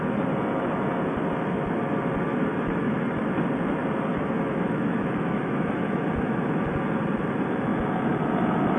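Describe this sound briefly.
Fresh Breeze Monster paramotor's two-stroke engine and propeller running steadily at takeoff power through the ground roll and lift-off.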